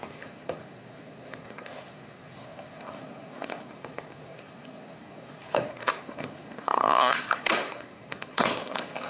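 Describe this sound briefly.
Cardboard carton handled by hand.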